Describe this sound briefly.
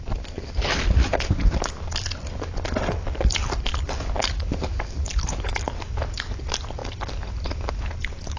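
Close-miked eating sounds: crunchy bites and chewing, with dense small clicks and crackles of food and mouth throughout.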